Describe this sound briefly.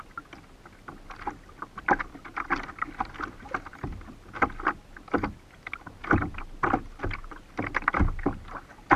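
Water splashing and slapping against a kayak's hull as it moves through the sea, in many short irregular hits.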